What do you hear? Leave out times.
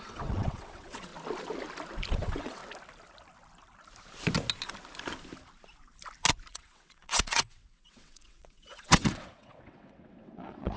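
Kayak paddle strokes in calm water from a sit-on-top kayak, coming in irregular swells.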